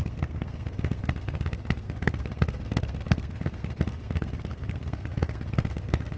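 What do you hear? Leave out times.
Harley-Davidson Forty-Eight's 1200 cc air-cooled V-twin running through a Vance & Hines exhaust, a steady rapid train of deep exhaust pulses with no marked revving.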